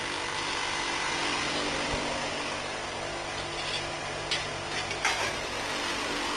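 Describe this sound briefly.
Heat-pump air conditioner's Fujitsu General compressor and fan motor running steadily, a low hum with a rush of air.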